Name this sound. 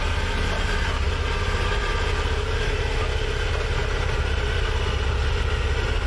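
motorcycle engine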